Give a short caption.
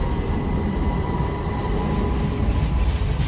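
Modern electric street tram running close by along its rails, a steady low rumble of wheels and running gear with a faint high whine.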